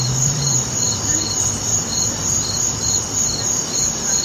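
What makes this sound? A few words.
cricket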